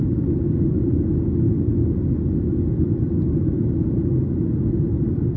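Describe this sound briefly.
Steady low rumble of a Boeing 737-800's CFM56-7B jet engines and airflow, heard from inside the passenger cabin, with a faint steady whine above it.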